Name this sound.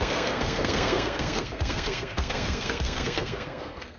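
handgun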